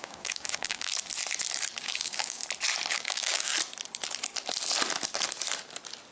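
Foil wrapper of a Pokémon Next Destinies booster pack being torn open and crinkled by hand, a dense run of crackles that stops about five and a half seconds in.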